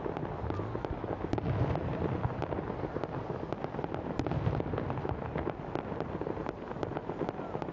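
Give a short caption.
Fireworks display with aerial shells bursting overhead: many sharp bangs in quick, irregular succession over a dense wash of noise.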